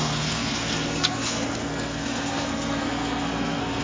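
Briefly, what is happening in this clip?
Skid-steer loader's engine running steadily, a constant low drone.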